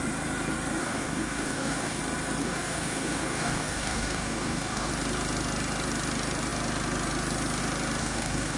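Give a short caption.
Engine of a Clarke model 50 portable bandsaw mill running steadily.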